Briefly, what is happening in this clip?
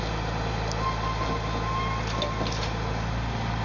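Heavy tri-axle tow truck's diesel engine running at a steady idle, with occasional sharp knocks and clanks.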